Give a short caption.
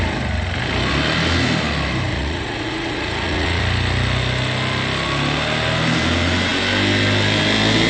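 Honda commuter motorcycle's air-cooled single-cylinder engine running steadily at idle. It is being run to show the abnormal engine noise that the owner reports since a cylinder-head job.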